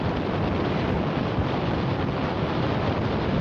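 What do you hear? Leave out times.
Steady wind noise buffeting the microphone on a 70cc motorcycle moving at road speed.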